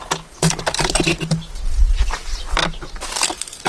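Clicks and light metallic clattering as the drilled aluminium power-supply mounting plate is unclamped from a G-clamp and lifted and handled on the work board.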